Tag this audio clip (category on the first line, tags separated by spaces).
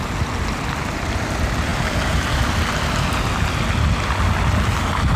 Sound effects > Vehicles
automobile car outside vehicle